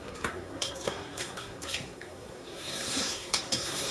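Chopsticks clicking lightly against ceramic bowls while eating, in scattered small taps, with a soft hiss of eating noise near the end.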